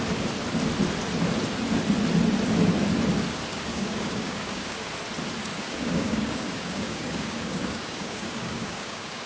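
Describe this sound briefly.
Thunder rumbling over steady rain.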